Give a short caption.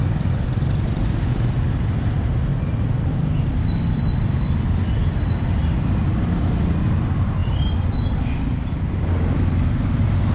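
Street traffic.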